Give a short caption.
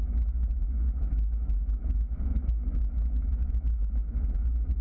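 Steady wind buffeting on a moving bike-mounted camera's microphone, a heavy low rumble, mixed with tyres rolling over a gravel path.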